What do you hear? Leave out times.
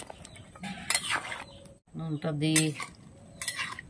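Metal spatula scraping and clinking against an aluminium karahi as chunks of ridge gourd and potato are stirred, in a string of sharp strokes.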